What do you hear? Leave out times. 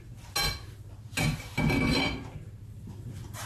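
Metal clicking and clinking from a wrench turning the forcing screw of a bearing puller clamped in a bench vise, in short irregular bursts as a tight bearing is drawn off its shaft.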